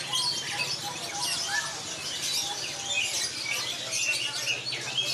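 Many caged songbirds chirping and whistling at once, a dense chorus of short overlapping high calls, over a low steady hum.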